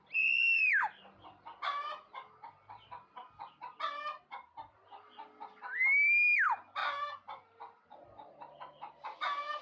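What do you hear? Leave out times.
Black-naped oriole (kepodang) calling.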